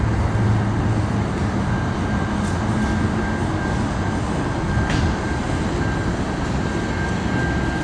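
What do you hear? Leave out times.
Canadian National freight train cars rolling across a street level crossing: a steady rumble of wheels on the rails.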